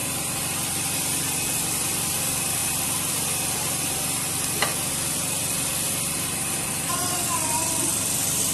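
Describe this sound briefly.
A wire whisk beating cake batter in a mixing bowl over a steady hiss.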